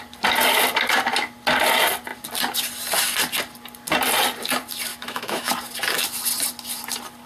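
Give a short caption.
ATG adhesive tape gun run in a series of short strokes along the edges of a sheet of white cardstock, laying down double-sided adhesive.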